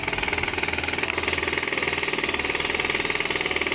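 Jackhammer hammering on a concrete roof in a fast, steady run of strokes, breaking it up.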